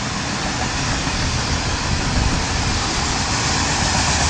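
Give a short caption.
Freight train of autorack cars rolling past: a continuous rumble and rattle of wheels on rails.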